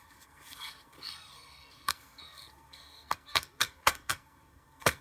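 Clear plastic storage pouch holding metal circle cutting dies being handled. It gives a few sharp crackles and clicks, most of them bunched around three to four seconds in, with one more near the end.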